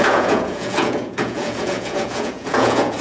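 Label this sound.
scraping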